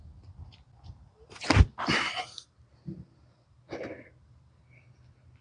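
A disc golf drive: light scuffs of the run-up, then a sharp thump and a forceful breathy grunt of effort about one and a half seconds in as the disc is thrown. A shorter, fainter breath follows about three and a half seconds in.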